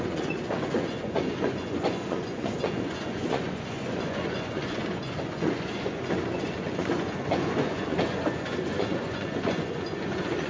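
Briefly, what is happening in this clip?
Coal train of open-top hopper cars rolling steadily past at a grade crossing: continuous wheel-on-rail rumble with irregular clacking of the wheels on the track.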